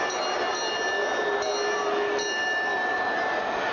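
Arena crowd noise after a wrestler's ring introduction, a steady roar of many voices. Shrill steady high tones cut in and out over it several times.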